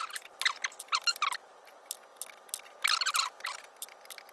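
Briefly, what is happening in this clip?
Plastic Phoenix-style pluggable terminal connectors being popped off the header pins of a Falcon pixel controller board: an irregular run of small, sharp clicks and scrapes, some in quick clusters.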